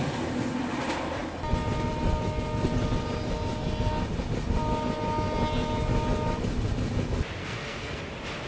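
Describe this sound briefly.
Two Indian Railways express trains passing each other at speed, heard from an open coach door.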